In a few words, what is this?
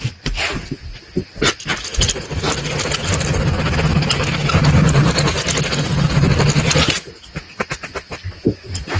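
carpet tools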